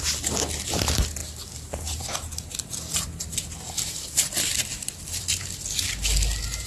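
Dry maize husks rustling and crackling faintly as fingers twist and braid the strips, with one sharp click a little over a second in.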